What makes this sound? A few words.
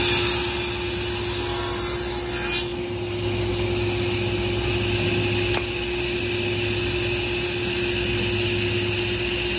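table saw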